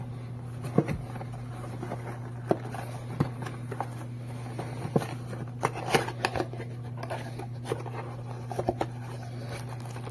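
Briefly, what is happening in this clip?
Unboxing by hand: a small cardboard box's flaps being opened.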